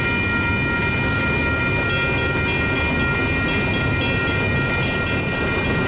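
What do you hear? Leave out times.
Double-stack container train rolling past at a grade crossing: a steady rumble of wheels on rail, with clusters of clicks from wheels crossing the rail joints and steady high squealing tones above.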